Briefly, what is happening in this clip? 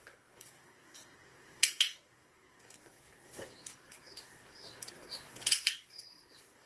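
A Chihuahua searching scent vessels: bouts of rapid sniffing and scrabbling, with short high-pitched whimpers and a few sharp knocks.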